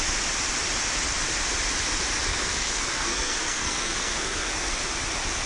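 Waterfall cascading down a rock face: a loud, steady rush of water.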